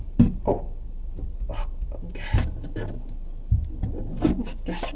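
Wire whisk scraping and pushing thick croquette dough around a nonstick frying pan, in short irregular strokes with the odd light knock against the pan.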